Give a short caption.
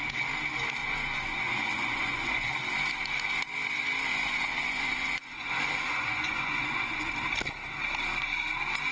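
Off-road race truck engine running hard at racing speed, heard from a camera mounted on the truck, its note rising and falling with the throttle over a constant rush of wind and dirt.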